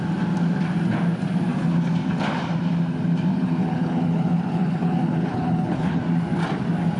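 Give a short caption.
Volvo EC480E high-reach demolition excavator running steadily while its demolition shear crunches and tears through a steel silo wall, with irregular sharp metal cracks and bangs over the engine.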